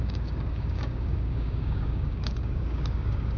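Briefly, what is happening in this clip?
A steady low rumble, with a scattered run of small clicks and light rattles as hands work wiring overhead.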